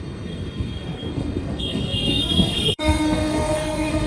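Passenger train running on its rails, with a steady low rumble of the coach wheels heard from an open door. About one and a half seconds in, a higher horn tone sounds briefly. In the last two seconds a deeper train horn sounds in long held blasts, after a brief dropout in the sound.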